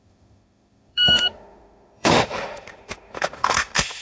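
A shot timer gives one short beep, and about a second later an AR-15 rifle fires a single loud shot. A quick run of sharp metallic clicks and clacks follows as the magazine is swapped and the rifle is made ready to fire again.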